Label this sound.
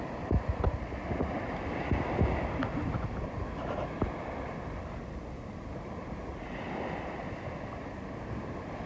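waves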